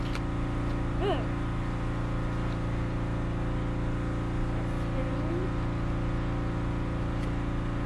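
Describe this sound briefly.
A steady machine hum made of several held tones, unchanging throughout.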